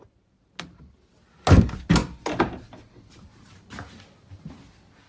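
Wooden engine-access cover aboard a sailboat being closed: a light click, then a cluster of heavy thunks and knocks about two seconds in, followed by lighter knocks.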